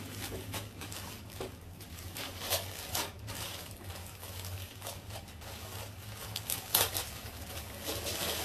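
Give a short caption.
Clear plastic clothing packaging crinkling and rustling as it is handled, in irregular sharp crackles, with a few louder ones.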